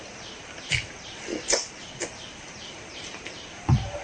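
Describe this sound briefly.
Close-up eating sounds of French fries being bitten and chewed.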